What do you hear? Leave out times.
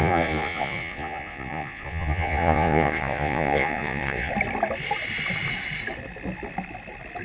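Diver breathing through a regulator underwater.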